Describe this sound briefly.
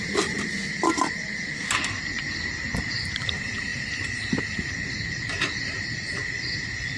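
Clinks and clicks of metal utensils being handled over a steady high insect trill.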